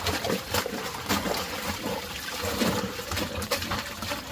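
Water splashing and trickling, with irregular clicks and knocks.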